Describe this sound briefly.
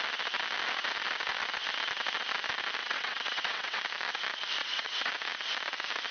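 A row of firework ground fountains hissing steadily as they spray sparks.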